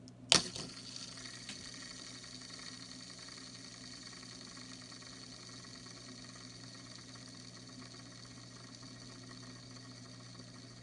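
A light-up fidget spinner flicked by a finger with a sharp click about half a second in, then its bearing whirring steadily as it spins freely, with a thin high ringing tone in the whir.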